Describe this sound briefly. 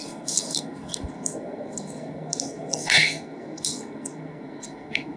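Hand rubbing and sliding over oiled bare skin in a back massage, in runs of brisk rubbing strokes.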